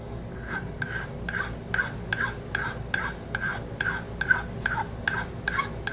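Small flat steel file rasping across a briar pipe bowl in short, even strokes, about three a second, starting about half a second in. The file is shaping the bowl to blend away a ridge.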